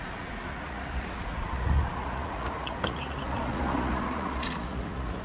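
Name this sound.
traffic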